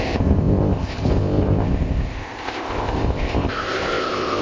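Wind buffeting the microphone over waves breaking on the beach, easing briefly about halfway through.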